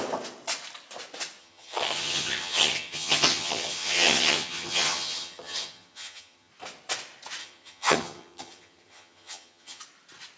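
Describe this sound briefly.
Heavy rubber stable mats handled on a concrete floor.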